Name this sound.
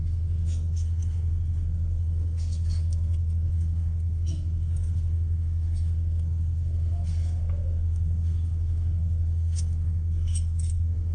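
motor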